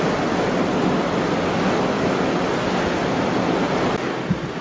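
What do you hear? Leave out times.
Hurricane wind and heavy rain, with gusts buffeting the microphone.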